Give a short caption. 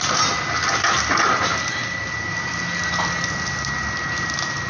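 A hydraulic excavator's engine runs steadily while branches and leaves crackle as its bucket pushes into a large tree.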